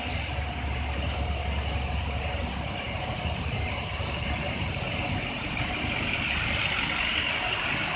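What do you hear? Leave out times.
Fire trucks' diesel engines running at idle.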